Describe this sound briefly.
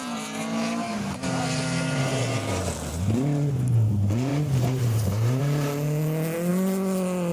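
Rally car engine at full throttle, the pitch climbing through the revs and dropping sharply at gear changes and lifts.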